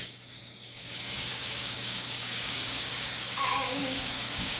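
Food sizzling in a hot frying pan, the sizzle swelling loud about a second in and then holding steady.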